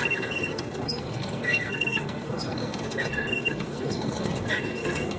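CS-A barbed wire making machine running: a steady mechanical clatter with a short squeaky metallic chink that repeats about every one and a half seconds.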